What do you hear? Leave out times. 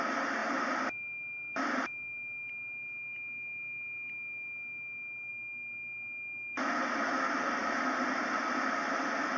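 Simulated TV test-pattern sound.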